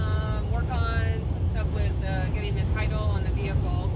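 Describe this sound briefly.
Steady low drone of a motorhome's engine and tyres at highway speed, heard inside the cab, under conversation.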